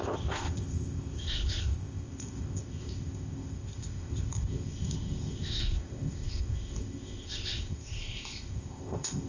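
Thin laser-cut wooden model-kit pieces clicking and scraping between fingers as they are pressed and fitted together, with one sharp click near the end as a part snaps into place.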